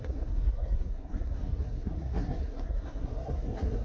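Key System 187 electric railcar running along the track: a steady low rumble of wheels and running gear, with a few clicks as the wheels pass over rail joints.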